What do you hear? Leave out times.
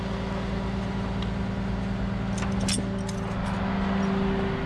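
Heavy tow truck's engine idling steadily, with intermittent metallic clinks and rattles of tie-down hardware, hooks and chains on the steel flatbed deck.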